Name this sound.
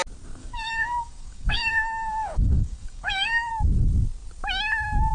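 kitten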